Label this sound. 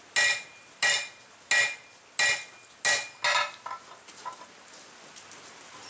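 hammer and anvil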